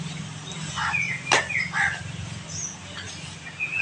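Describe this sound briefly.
Birds chirping in short, scattered calls over a steady low hum.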